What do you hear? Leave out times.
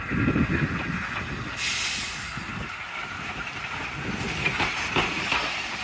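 Small tank steam locomotive moving slowly past.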